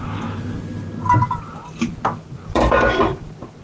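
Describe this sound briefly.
Washing up a small bowl in a stainless-steel sink with a dish brush: scattered clinks and knocks of the bowl and brush against the sink.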